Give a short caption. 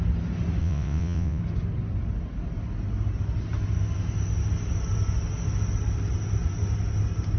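Steady low machinery rumble and hum aboard a container ship alongside at a container terminal.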